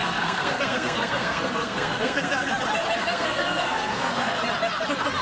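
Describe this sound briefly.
Studio audience laughing steadily in a large crowd.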